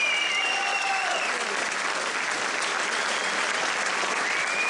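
Arena crowd applauding, with long shrill whistles from spectators at the start and again near the end.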